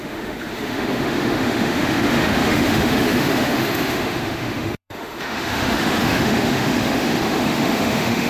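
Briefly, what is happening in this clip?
Small Mediterranean waves breaking and washing up a sandy beach.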